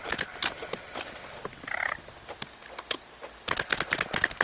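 Paslode cordless framing nailer driving nails down through a 2x4 double top plate into the wall below. A cluster of sharp shots and knocks comes near the start and another burst about three and a half seconds in, with smaller clicks between.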